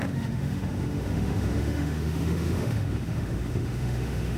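Engine of a moving road vehicle running steadily at cruising speed, with wind and road noise over it.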